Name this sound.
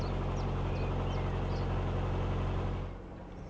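boat engine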